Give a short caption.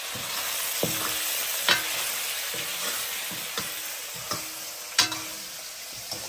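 Potato pieces sizzling as they fry in a metal wok.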